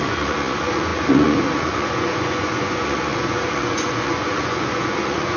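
Steady hum and hiss from an induction cooktop running under a kadhai of hot frying oil, with a brief soft sound about a second in.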